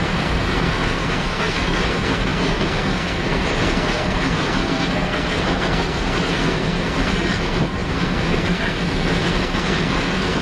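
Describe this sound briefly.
A coal unit train's hopper cars rolling steadily past, the wheels rumbling and clicking over the rail joints.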